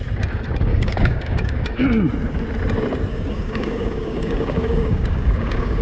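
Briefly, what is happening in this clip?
Mountain bike descending a dry dirt trail: steady wind rush on the action-camera microphone over tyre noise on dirt, with frequent rattles and knocks from the bike over bumps.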